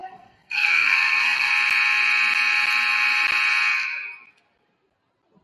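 Gym scoreboard horn sounding one loud, steady blast of about three and a half seconds as the game clock runs out, marking the end of the second period.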